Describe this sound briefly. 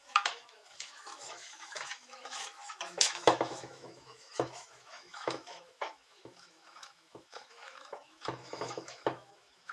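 Control knobs being worked and tugged at on a guitar amplifier's metal chassis: irregular clicks, taps and clinks of knobs, fingers and the metal panel. The knobs hold fast on their potentiometer shafts because they have been glued on.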